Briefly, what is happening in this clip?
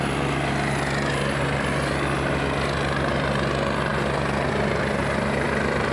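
Mountain rescue helicopter's rotor and turbine engine running steadily, hovering low over the slope during a rescue.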